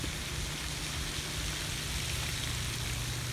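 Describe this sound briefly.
Steady hiss of a pond fountain's spray splashing back onto the water, sounding like rain, over a low steady hum.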